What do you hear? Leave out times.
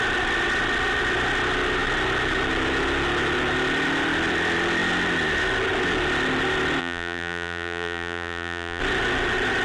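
Motorcycle engine running under way.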